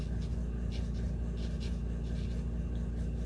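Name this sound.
drawing on paper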